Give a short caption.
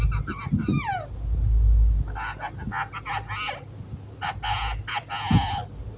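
Alexandrine parakeet giving harsh, raspy calls in short bouts.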